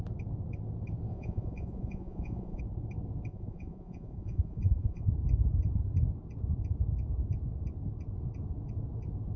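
A car's indicator ticking steadily inside the cabin, about three ticks a second, over a low rumble from the car that swells briefly in the middle.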